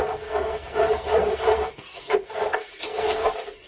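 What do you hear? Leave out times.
Bridgeport turret mill's knee being wound up by its hand crank, the elevating screw and gears giving a rhythmic mechanical grinding under the load of the heavy turret top.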